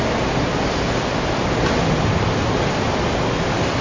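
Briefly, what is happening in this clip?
Steady, even hiss of background room noise, with a few faint ticks.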